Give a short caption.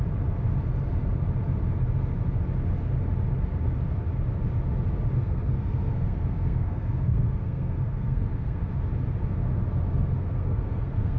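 Steady road noise inside a car cruising on a highway: a constant low rumble of tyres and engine, with no change in pace.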